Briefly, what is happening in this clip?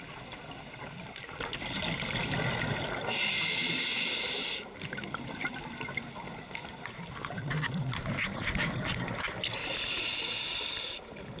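Scuba regulator breathing underwater.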